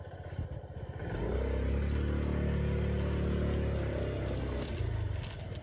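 Motor scooter's small engine ticking over with an even pulse, then rising and held at higher revs for about three seconds before dropping back to idle near the end.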